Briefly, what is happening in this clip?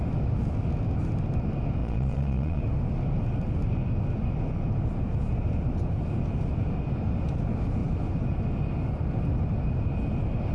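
Cabin noise of an N700-series Shinkansen running at speed.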